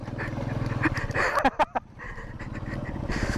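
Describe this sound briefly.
Royal Enfield Meteor 350's single-cylinder engine running steadily at low revs in a low gear as the bike climbs a rough, rocky dirt track, with scattered knocks from the stony ground.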